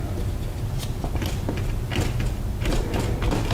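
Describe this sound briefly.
Paintbrush dabbing acrylic paint onto a canvas.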